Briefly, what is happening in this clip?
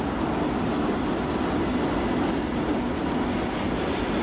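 A train made up of several locomotives rolls past at moderate speed.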